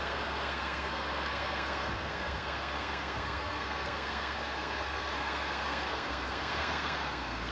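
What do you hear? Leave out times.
Trans-Gesco TG475 tracked feller buncher running, its diesel engine droning steadily under a hydraulic whine that wavers in pitch as the cab tilt and boom are worked.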